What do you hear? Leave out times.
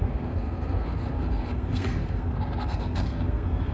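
Drawing tool scratching across sketchbook paper in short, irregular strokes, over a steady low hum.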